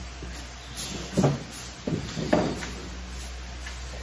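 A few faint, soft knocks and shuffles of someone moving about and handling things while retrieving a small dropped part.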